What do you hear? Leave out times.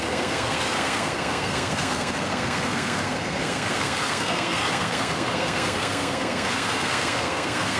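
Intermodal freight train passing at speed: a steady rumble and clatter of steel wheels over the rail joints.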